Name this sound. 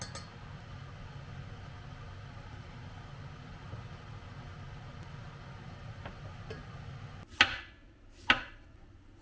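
foil; knife chopping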